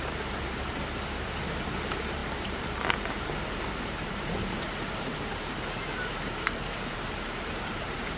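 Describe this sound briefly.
Steady outdoor hiss, even throughout.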